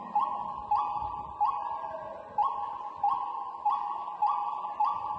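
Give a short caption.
Dance accompaniment.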